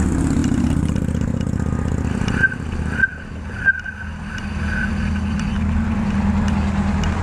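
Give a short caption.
Cars and other road traffic passing on a highway beside a moving bicycle.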